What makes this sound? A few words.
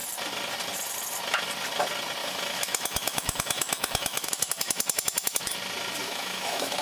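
power hammer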